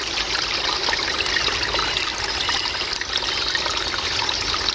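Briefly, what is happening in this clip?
Small forest stream trickling and splashing over stones in a steady wash of water.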